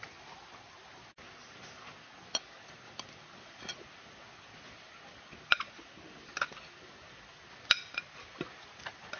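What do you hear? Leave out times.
A metal spoon clinking and scraping against a plate as chopped greens are pushed off it into a clay cooking pot: scattered sharp clicks.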